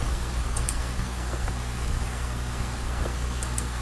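A few faint, widely spaced computer mouse clicks over a steady low electrical hum.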